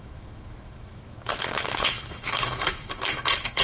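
A deck of tarot cards being shuffled by hand: a quick run of papery flicks and clicks lasting about two seconds, starting midway, ending in one sharp tap near the end.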